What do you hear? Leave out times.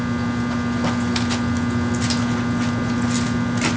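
A 1984 Kenmore microwave oven running, a steady electrical hum as it heats a Resolve stain stick.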